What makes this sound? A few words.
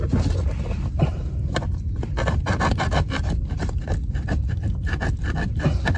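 scraping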